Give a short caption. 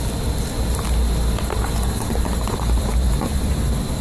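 Handling noise of packaging.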